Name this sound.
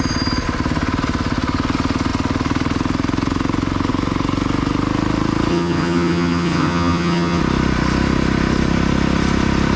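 motorcycle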